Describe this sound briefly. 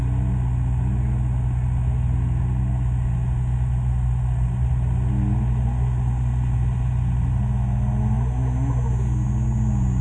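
An engine runs with a steady low drone, its revs rising and falling over and over.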